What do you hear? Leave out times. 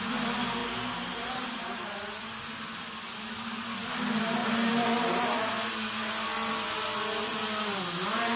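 Hubsan X4 H502E mini quadcopter's motors and propellers whining steadily in flight, the pitch wavering up and down as it adjusts thrust.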